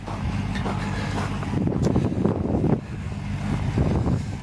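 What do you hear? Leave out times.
Gen III Hemi V8 in a 1928 Dodge rat rod, idling steadily while it warms up.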